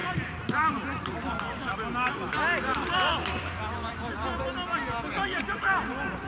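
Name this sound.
shouting players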